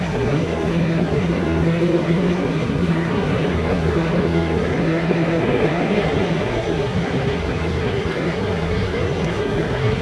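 Steady drone of airliner jet engines at taxi power, heard from afar as an even low hum.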